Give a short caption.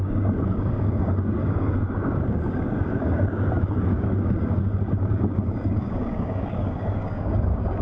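Muffled underwater sound heard through a GoPro's waterproof housing: a steady low hum under a constant rushing wash.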